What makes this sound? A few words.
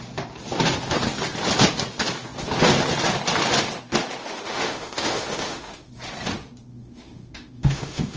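plastic bag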